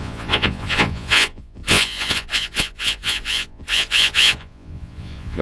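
Cordless impact gun hammering on a sway bar drop link's top nut in several short bursts, failing to break the nut loose.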